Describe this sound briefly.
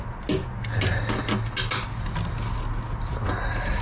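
Scattered metallic clinks and light knocks as a replacement transmission mount is set into place by hand.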